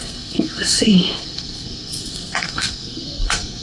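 A few faint, separate clicks of a metal chain necklace's links being handled, three of them sharp ones in the second half, with a soft murmur about a second in.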